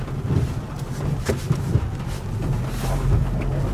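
Car engine running with a steady low hum, heard from inside the cabin as the car creeps along, with a few faint knocks.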